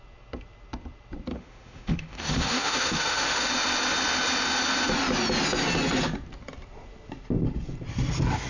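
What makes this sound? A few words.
cordless drill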